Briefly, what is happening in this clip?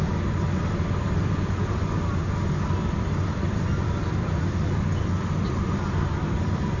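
Claas Lexion combine harvester running steadily while cutting and threshing wheat, heard from inside the cab as a constant low hum.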